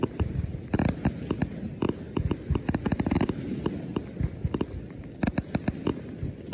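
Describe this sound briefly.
Aerial fireworks shells bursting in quick succession: many sharp bangs and crackles over a continuous low rumble.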